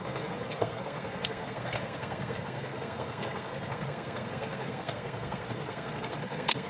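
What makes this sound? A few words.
sewing machine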